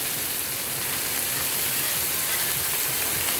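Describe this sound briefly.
Wahoo pieces and onions sizzling steadily in butter and oil on a large gas-heated round steel griddle pan.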